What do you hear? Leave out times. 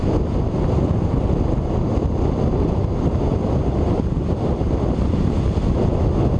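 Wind buffeting the microphone of a hood-mounted GoPro on a moving car, mixed with the car's road noise: a steady, low rumbling rush that does not let up.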